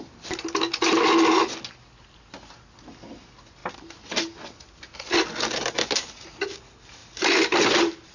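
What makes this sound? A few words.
ammo crate liner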